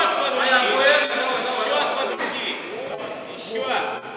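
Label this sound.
crowd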